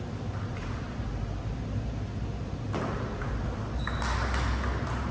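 Table tennis ball clicking off paddles and the table in a rally. The hits are sparse at first, then come about two a second from about halfway through.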